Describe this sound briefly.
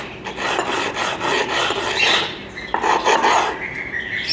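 Black peppercorn being ground between a rough stone block and a flat wet stone.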